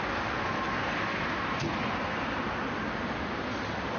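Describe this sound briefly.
City street traffic noise.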